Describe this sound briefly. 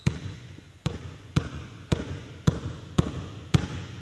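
Basketball dribbled on a hardwood gym floor.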